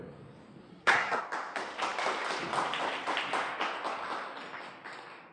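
Audience clapping: a burst of applause starts suddenly about half a second in, then thins out and dies away near the end.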